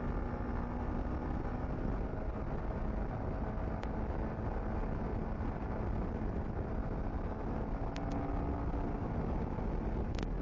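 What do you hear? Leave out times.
Royal Enfield Himalayan 450's 452 cc liquid-cooled single-cylinder engine pulling at highway speed, accelerating through about 100 to 116 km/h, with loud steady wind rush on the microphone.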